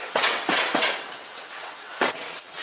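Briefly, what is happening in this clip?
Boxing gloves punching homemade heavy bags made of stacked tyres wrapped in plastic: sharp thuds that come in short combinations with brief pauses between them.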